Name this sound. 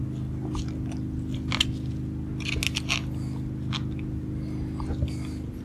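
hand tools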